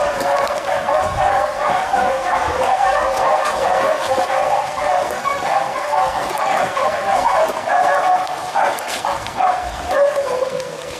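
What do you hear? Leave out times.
A pack of beagles baying together without a break, several hound voices overlapping, as they run a rabbit's track.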